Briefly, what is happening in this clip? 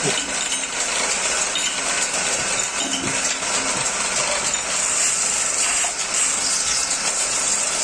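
Stainless-steel milk pan spinning on a metal-spinning lathe with a hand-held tool pressed against it, giving a steady, even hiss of tool on turning metal as the top ring is joined onto the pan body.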